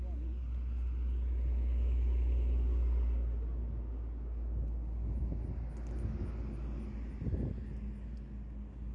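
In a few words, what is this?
traffic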